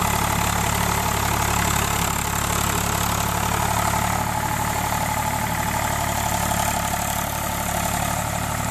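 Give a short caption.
Eicher 485 tractor's diesel engine running steadily under load, pulling a rotavator that churns wet paddy mud.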